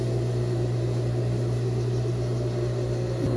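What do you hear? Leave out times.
Industrial lockstitch sewing machine running, its motor humming steadily as it stitches down a folded fabric edge.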